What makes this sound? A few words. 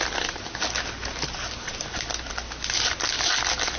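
card pack wrapper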